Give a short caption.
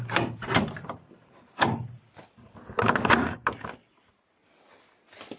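Old wooden plank door of a log hut being handled and pushed open.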